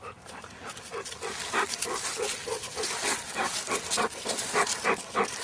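Dog panting, about three breaths a second, getting louder toward the end as the dog comes close to the microphone.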